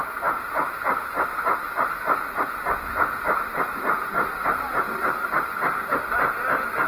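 Collett pannier tank steam locomotive working at a steady pace, its exhaust beating in even chuffs about three times a second.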